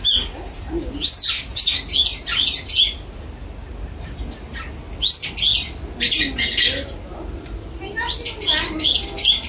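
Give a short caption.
Eurasian tree sparrows chirping.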